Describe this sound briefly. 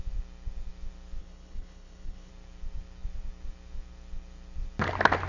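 Low, irregular rumbling pulses and a steady electrical hum.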